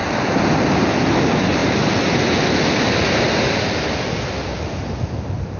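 Surf breaking on a steep shingle beach: the rush of a wave swells about half a second in, holds for a couple of seconds and dies away as the water washes back.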